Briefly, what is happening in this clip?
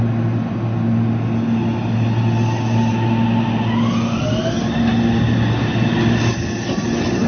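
Meitetsu 2200-series limited express electric train pulling away from a station platform. Over its steady low hum, its VVVF inverter and traction motors give a whine that rises in pitch as it gathers speed.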